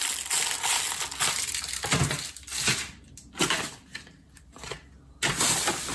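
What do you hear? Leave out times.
Plastic packaging and bags crinkling and rustling in irregular handfuls as items are picked up and sorted.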